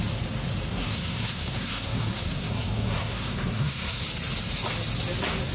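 Meat and vegetables sizzling in oil in a shallow brass pot over a tabletop gas burner: a steady frying hiss with scattered small pops, over a constant low hum.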